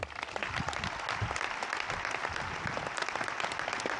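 Crowd applauding, with many separate, irregular hand claps standing out over a steady wash of clapping.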